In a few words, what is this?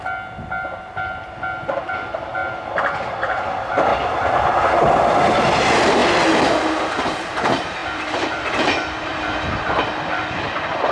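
level crossing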